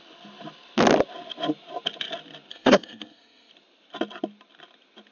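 Knocks, clicks and scrapes of a hand adjusting an action camera mounted low on a Onewheel board, with two loud bumps about a half and two and a half seconds in and a few smaller ones about four seconds in.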